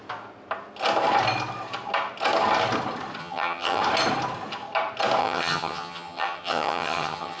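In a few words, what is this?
generator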